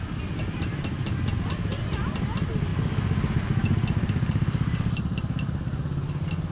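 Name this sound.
motorcycle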